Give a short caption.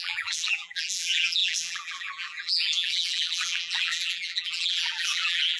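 A flock of budgerigars chattering, with dense overlapping chirps and warbles.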